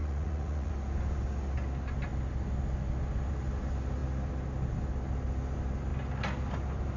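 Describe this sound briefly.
Case N Series backhoe loader's diesel engine running steadily while the backhoe digs.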